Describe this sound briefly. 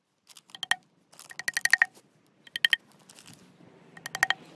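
Small hammer tapping nameko spawn plugs flush into drilled holes in a cut log.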